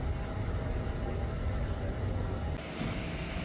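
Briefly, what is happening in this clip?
Low rumble of a KRL commuter electric train approaching a station platform.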